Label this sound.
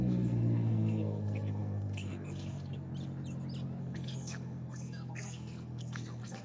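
vehicle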